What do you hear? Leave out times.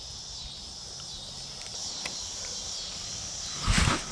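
Steady chorus of insects buzzing high-pitched.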